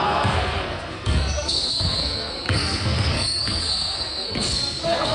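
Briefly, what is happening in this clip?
A basketball being dribbled on a hardwood sports-hall floor during a game, with sneakers squeaking briefly and often on the court. Players' voices echo in the hall.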